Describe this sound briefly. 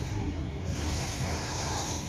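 Town street traffic: motor vehicles passing, the noise swelling and fading several times over a steady low rumble.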